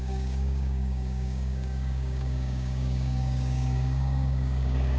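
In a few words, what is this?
excavator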